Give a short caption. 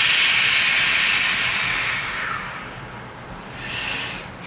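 A person blowing up an inflatable vinyl airplane by mouth.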